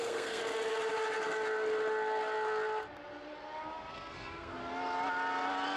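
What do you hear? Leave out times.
Ford Cosworth DFV V8 of a 1979 Ligier JS11 Formula One car at racing speed, its engine note climbing and falling again and again through gear changes and lifts.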